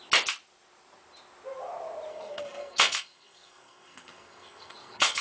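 Pneumatic nail gun firing three times, two to three seconds apart, each a sharp double crack as it drives a nail through the plywood wall paneling.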